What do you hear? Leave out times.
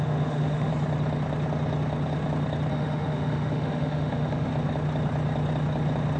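Detroit Diesel Series 60 diesel engine of a 2002 MCI D4000 coach, heard from on board while the bus is under way.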